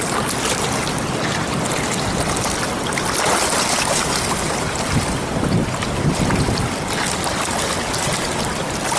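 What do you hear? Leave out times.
Pool water splashing and sloshing as a swimmer swims breaststroke with frog kicks, heard from close to the water surface.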